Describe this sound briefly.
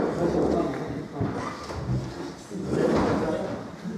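Several people talking close by at once, with paper handling and a few knocks or bumps from things being moved on a desk.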